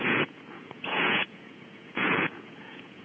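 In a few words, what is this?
barn owl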